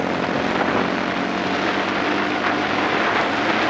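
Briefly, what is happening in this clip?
125 cc four-stroke racing motorcycle engine heard from onboard at speed, its note rising and dropping in steps as it is revved through the gears. A steady rush of wind runs underneath, with two brief louder gusts.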